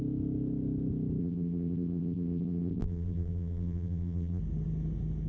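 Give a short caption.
Polaris RZR side-by-side's engine running steadily at trail speed, heard from the cab.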